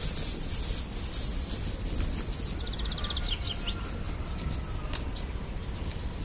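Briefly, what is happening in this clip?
Garden birds chirping and calling, over a steady low rumble.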